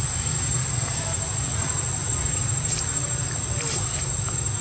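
Steady high-pitched insect drone, such as cicadas or crickets, over a low steady rumble, with a couple of faint clicks about two and a half and three and a half seconds in.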